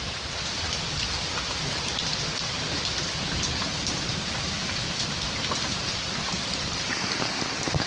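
Heavy rain falling steadily, with close drops ticking sharply on nearby surfaces. It starts suddenly under half a second in, and a single sharper knock comes near the end.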